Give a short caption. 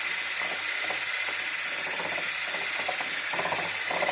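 Handheld electric mixer with a whisk attachment running steadily in a glass bowl of thick cooked pudding, a constant motor whine.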